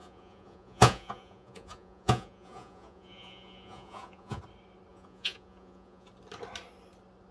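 Sheet-metal drive cage being set into a steel server chassis: two sharp metal knocks about a second in and two seconds in, then a few lighter clicks and taps as it is fitted into place.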